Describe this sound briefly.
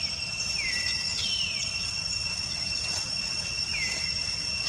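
Steady high-pitched drone of insects in vegetation.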